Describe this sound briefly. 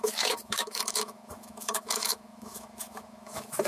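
Leather belt end being worked by hand with a leather tool on a wooden board.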